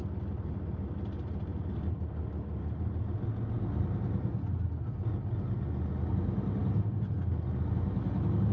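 Tractor-trailer's diesel engine and road noise heard inside the cab: a steady low drone that grows a little louder from about four seconds in.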